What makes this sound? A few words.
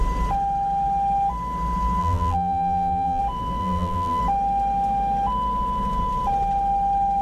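ambulance siren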